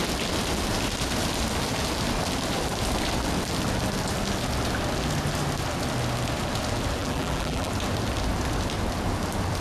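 Steady rain falling on concrete pavement, mixed with many sharp ticks of small hail pellets, about pea size, striking the ground.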